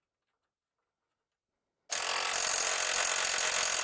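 Cordless power driver starting suddenly about two seconds in and running steadily, spinning the castle nut down onto the ball-joint stud to hold the track chain bracket.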